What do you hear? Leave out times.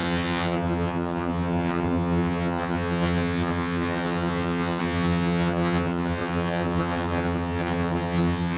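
Go-kart engine running steadily at racing speed, heard from a camera mounted on the kart, mixed with loud wind buffeting on the microphone.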